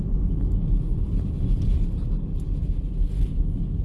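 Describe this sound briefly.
Cabin noise of a Chevrolet SUV being driven: a steady low rumble of road and engine noise heard from inside the car.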